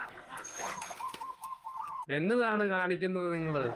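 A bird calls in a quick run of short, repeated notes, then a man's voice holds one long, drawn-out call for about a second and a half, louder than the bird.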